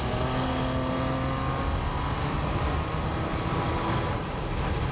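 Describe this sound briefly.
Sport motorcycle engine pulling hard at track speed, its pitch rising again and again as it climbs through the gears, under heavy wind noise.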